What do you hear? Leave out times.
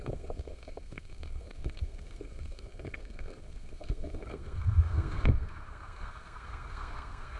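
Underwater sound through a camera housing: a low rumble of moving water with scattered clicks and crackles.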